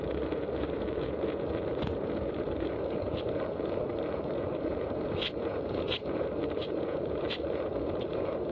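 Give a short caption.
Steady rush of wind over a road bike's handlebar-mounted camera at speed, mixed with tyre hum on asphalt.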